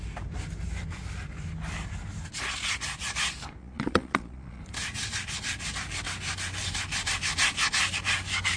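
Scrubbing the blue protective coating off the white bands of new whitewall tires in rapid back-and-forth rubbing strokes, with a short break about three and a half seconds in. A low steady hum runs underneath.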